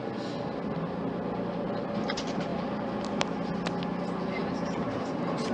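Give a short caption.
Class 185 diesel multiple unit heard from inside the carriage while under way: its underfloor Cummins diesel engine gives a steady low hum, with running noise and occasional sharp clicks from the wheels and track.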